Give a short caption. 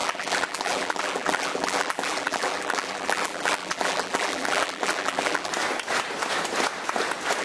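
Audience applauding with dense, even clapping.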